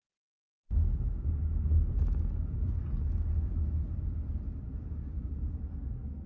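Low road and engine rumble inside a moving car's cabin, starting suddenly about half a second in after silence and slowly easing off.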